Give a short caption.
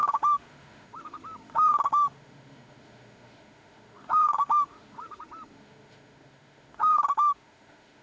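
Zebra dove (perkutut) cooing.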